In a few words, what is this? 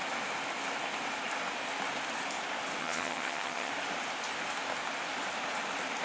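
rain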